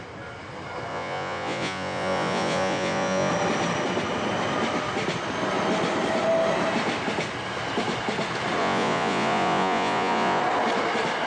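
Tokyo Metro electric commuter train passing a level crossing: rail noise swells about one and a half seconds in, with wheels clacking over rail joints, and fades near the end. A level-crossing warning bell rings at the start.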